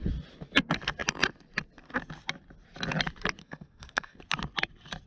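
Irregular knocks, taps and scrapes of gear and feet being handled and shifted in a small fishing boat, about twenty short sharp strikes at uneven spacing.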